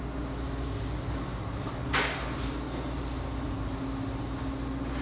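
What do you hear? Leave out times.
Steady machine hum from a TIG welding setup at idle.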